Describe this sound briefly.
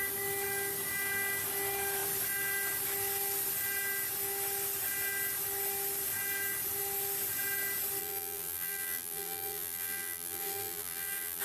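Water-cooled spindle of a CNC wood router running with a steady high whine and a hiss.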